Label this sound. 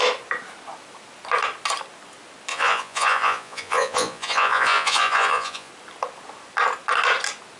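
wooden puzzle toy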